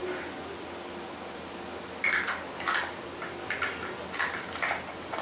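Light clicks and taps of a Canon 50mm f/1.8 lens's plastic body being turned over in the fingers, about eight of them starting around one and a half seconds in. A steady high-pitched whine runs underneath.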